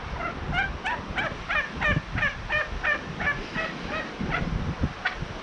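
A domestic fowl calling in a quick run of about a dozen short calls, about three a second, each dropping slightly in pitch, with footsteps crunching through snow underneath.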